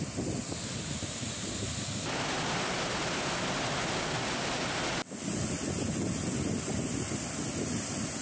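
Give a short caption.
Water rushing out of the open spillway gates of a large dam and plunging into the river below, a loud, continuous rush.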